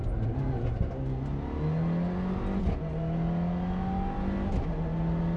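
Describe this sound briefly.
Mitsubishi Lancer Evo 6's turbocharged 2.0-litre four-cylinder engine, heard from inside the cabin, driven hard at rally pace. Its pitch climbs and drops back several times as the driver shifts gears.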